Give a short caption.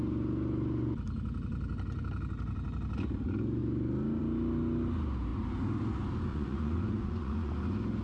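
ATV engine running continuously, its pitch rising and falling again and again as the throttle is opened and let off.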